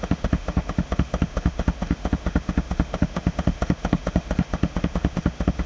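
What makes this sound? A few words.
computer mouse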